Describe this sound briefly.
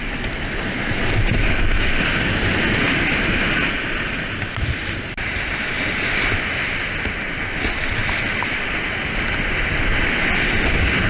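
Rushing whitewater of a flooded river heard from a kayak, with paddle strokes and splashes against the boat.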